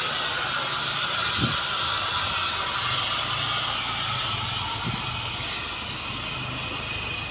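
Steam traction engines driving past at close range: a steady hiss of steam over a low engine rumble, with a brief knock about one and a half seconds in and another about four and a half seconds in.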